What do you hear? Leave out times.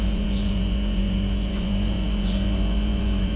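Steady low electrical mains hum and little else.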